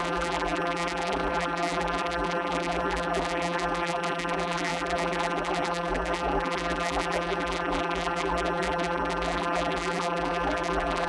Thunder Creek Bridge - Water Flowing Under Thunder Creek
Thunder Creek flows into Diablo Lake, a man made lake in the North Cascades National Park.
At the time of the recording this section of the park was nearly empty of human visitors, the cool and damp conditions had resulted in considerable blooms of hundreds of species of mushrooms.